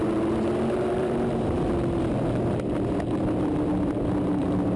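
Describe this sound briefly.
PASS Modified race car's V8 engine running loud on the oval, heard from a camera mounted on its own hood.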